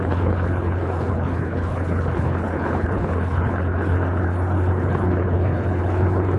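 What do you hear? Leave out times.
A vehicle's engine running at a steady speed under road and wind rumble, heard from the moving vehicle itself.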